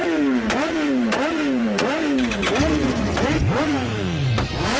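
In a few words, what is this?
motorcycle engine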